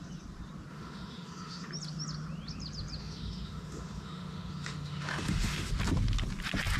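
Small birds chirping, short falling calls over a faint steady low hum, then from about five and a half seconds a louder spell of rough rustling noise and knocks.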